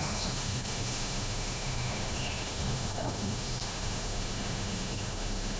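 Mysore bonda batter sizzling as it fries in hot oil, with fresh batter dropped into the oil by hand. A steady frying hiss with a couple of faint ticks.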